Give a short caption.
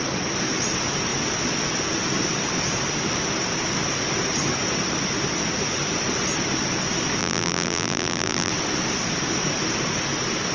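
Steady, unbroken insect chorus, a high shrill trill over a faint hiss of outdoor ambience.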